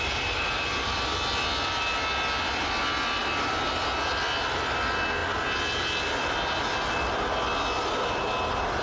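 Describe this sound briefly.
Airbus A320-200 jet engines spooling up to takeoff thrust.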